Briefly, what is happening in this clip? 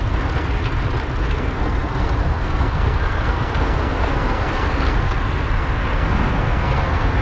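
Steady rumble of riding a rusty bicycle with the camera on board: wind on the microphone and tyres rolling on the cycle path, with a few sharp rattles and clicks and road traffic alongside.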